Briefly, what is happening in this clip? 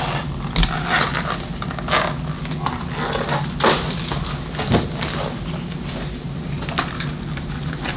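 Plastic wrapping on a sealed box of trading cards crinkling and tearing as it is unwrapped and opened, with scattered sharp snaps.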